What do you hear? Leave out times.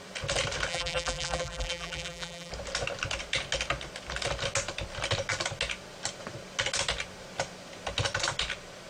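Typing on a computer keyboard: irregular runs of quick keystrokes, broken by short pauses.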